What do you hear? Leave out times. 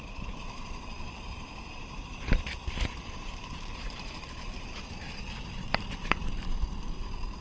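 Live-steam garden-scale Climax geared locomotive running along its track with a steady hiss. Occasional sharp clicks sound over it.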